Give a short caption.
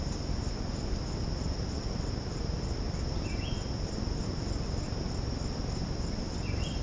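Insects in the forest.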